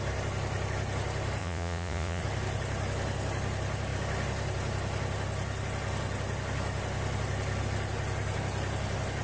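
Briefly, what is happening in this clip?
Tractor engine running steadily under load while pulling a single-bottom mouldboard plough through the ground, heard close from the tractor.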